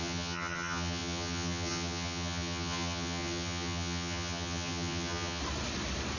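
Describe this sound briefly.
Food frying in a pan on a gas stove: a steady, even sizzle.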